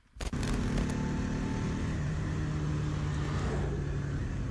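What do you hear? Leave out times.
Motorcycle riding noise from an on-bike camera. It starts as a quieter stretch of engine and road noise.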